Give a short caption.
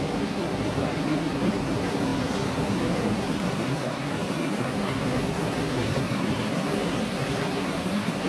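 Heavy surf on a rough, storm-stirred sea: waves breaking and washing through the shallows as a continuous, steady rush of white water.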